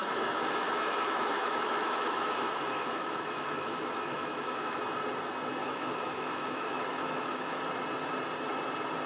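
Electric blender running steadily, puréeing cooked chicken and cream into soup. It switches on abruptly at full speed.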